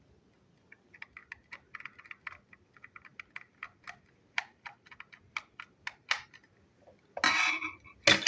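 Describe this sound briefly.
Plastic toy train engine being handled and taken apart by hand with a small screwdriver.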